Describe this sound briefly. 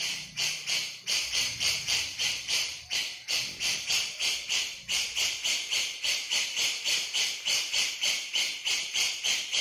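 Cucak jenggot (grey-cheeked bulbul) giving its 'besetan' call.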